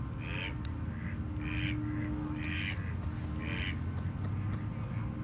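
Mallard quacking four times, about a second apart, over a steady low rumble.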